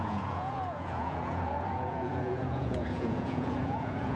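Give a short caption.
A pack of front-wheel-drive skid plate race cars running at speed, engines droning, with wavering high squeals as the locked rear ends drag and slide on the asphalt.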